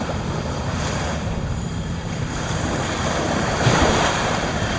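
Small waves washing onto a sandy beach, with wind rumbling on the microphone. The wash swells a little about four seconds in.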